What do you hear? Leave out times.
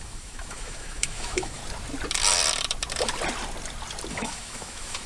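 Boat noise on open water.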